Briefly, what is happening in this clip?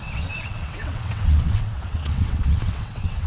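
Wind buffeting the microphone outdoors: an uneven low rumble that rises and falls in gusts.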